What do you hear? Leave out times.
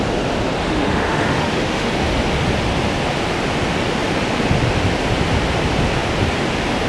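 Steady rushing of river water, an even noise that holds at the same level throughout.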